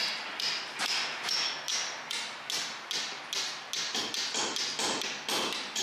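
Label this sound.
hammer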